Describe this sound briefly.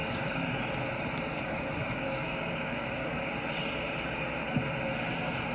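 Steady low outdoor background rumble.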